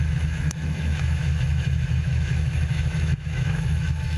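Heavy, steady low rumble from a military helicopter hovering close overhead and a lifeboat's engines running at speed, with wind buffeting the microphone.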